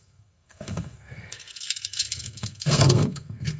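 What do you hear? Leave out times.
Handling noise from pliers, a bare copper ground wire and a GFCI receptacle.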